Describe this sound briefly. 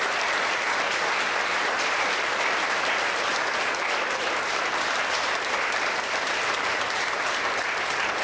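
Church congregation applauding.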